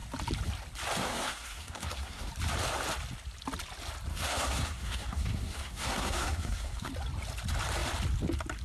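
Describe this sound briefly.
Muddy ditch water being bailed out with a plastic bucket.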